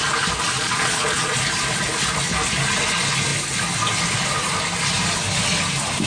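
Kitchen sink tap running steadily as a used utensil is washed under it.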